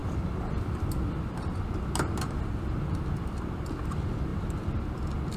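A few small scattered clicks and ticks of wire leads being handled and pushed into terminal connections on a PLC trainer panel, the sharpest about two seconds in, over a steady low background hum.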